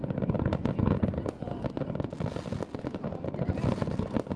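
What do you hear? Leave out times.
Fireworks display: a dense, unbroken run of bangs and crackles as many shells burst one after another.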